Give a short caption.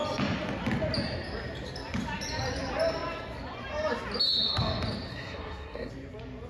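Basketball game sounds in a large gymnasium: the ball bouncing on the hardwood court amid indistinct players' and spectators' voices. A few sharper knocks stand out.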